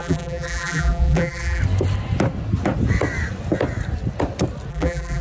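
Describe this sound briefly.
Crows cawing again and again, mixed with about a dozen sharp clicks and taps of a heavy knife as it scales and cuts a fish on a wooden block. The knife clicks are the loudest sounds.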